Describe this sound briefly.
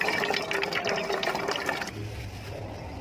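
Boiled banana-blossom cooking water pouring and splashing through a perforated steel colander into a steel bowl as the blossom is drained.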